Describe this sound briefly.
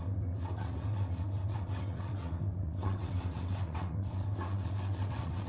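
Hand rubbing and scrubbing at a carbon tubular bicycle rim to clear off gluing-tape residue: a continuous scratchy rubbing with short pauses between strokes, over a steady low hum.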